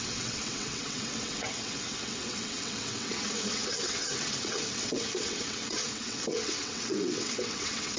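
Onion, garlic and cumin pastes sizzling steadily in hot oil in a metal kadai. From about three and a half seconds in, a metal spatula stirs them, knocking and scraping against the pan in quick irregular strokes.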